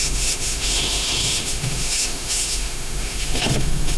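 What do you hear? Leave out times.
Baseball cards sliding and scraping against one another as a stack is thumbed through card by card.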